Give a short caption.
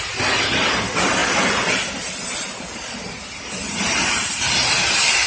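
High-pressure spray wand at a self-serve car wash hissing as it blasts water over a foam-covered car.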